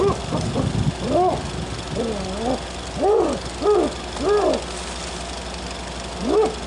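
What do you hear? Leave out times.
High hooting calls: short notes that rise and fall, in quick irregular runs with pauses, ending in a long wavering wail.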